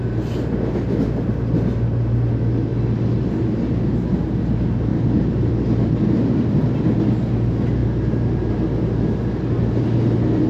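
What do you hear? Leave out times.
Passenger train running on the rails, heard from inside the car.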